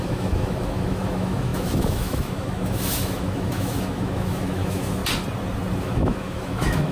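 Steady low mechanical hum of a street-food stall, with a few short sharp clicks and scrapes from the cook's utensils at the griddle.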